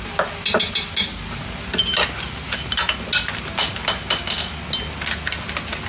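Sharp clinks of a metal spoon and a glass bottle being handled and set down, a loud cluster of four about half a second in, then lighter scattered taps and clicks.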